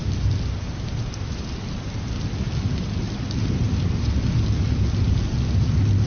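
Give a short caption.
Steady rain with low rolling thunder.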